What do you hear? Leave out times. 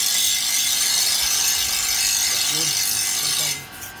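Hand-forged gyuto knife slicing through cloth: a continuous high-pitched rasp of fabric fibres being cut.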